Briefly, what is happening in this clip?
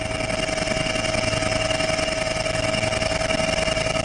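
Helicopter turbine engine and rotor running steadily, heard from inside the cabin as it lifts off and climbs, with a constant high whine over the engine and rotor noise.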